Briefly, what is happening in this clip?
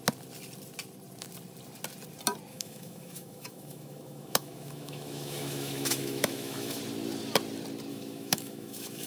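Long-handled hoe chopping into hard, dry soil.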